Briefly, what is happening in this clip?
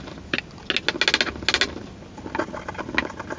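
Handling noise at a wooden workbench: irregular sharp clicks and light knocks of a metal axe head and a metal can being picked up and set down.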